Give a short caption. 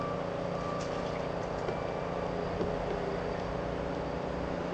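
Kawasaki SX-R 1500 stand-up jet ski's four-stroke four-cylinder engine idling steadily.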